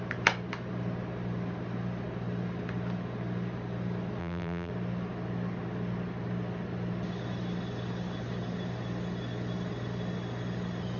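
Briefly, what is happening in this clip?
A steady low hum throughout, with three sharp plastic clicks as a Kinder Joy plastic egg is handled and snapped open.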